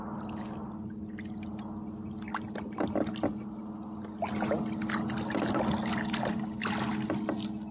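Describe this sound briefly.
Steady electric-motor hum from an Old Town AutoPilot 120 kayak trolling.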